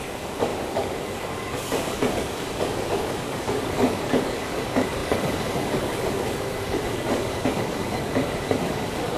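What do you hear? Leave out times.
CRH2B high-speed electric multiple unit passing.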